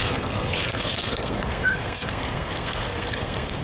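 A few brief bird chirps: a short whistled note at the start, another a little before two seconds in, and a quick high chirp just after. Underneath is soft crackling and rustling of grass and leaves as prickly sow thistle (puha) is handled and cut with a knife.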